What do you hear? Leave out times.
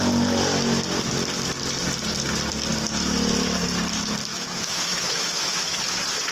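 Heavy rain falling steadily on a wet road and its puddles, an even hiss.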